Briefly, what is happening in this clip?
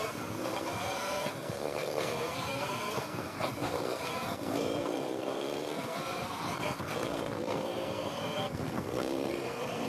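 Dirt bike engines running and revving, the pitch rising and falling again and again with throttle and gear changes.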